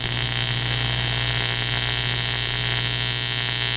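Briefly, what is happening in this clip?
AC TIG welding arc on 6061 aluminum tubing.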